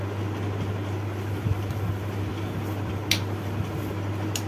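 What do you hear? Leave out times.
Steady low hum over even room noise.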